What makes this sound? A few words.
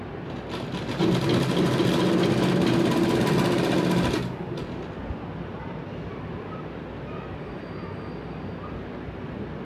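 sewing machine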